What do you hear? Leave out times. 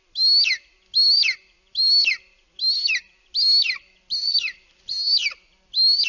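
Golden eagle chick begging.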